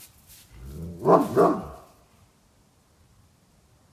Irish wolfhound & Finnish hound barking at Pukinmäki dog park in Helsinki. Phone recording, slightly RX:d.
bark, barking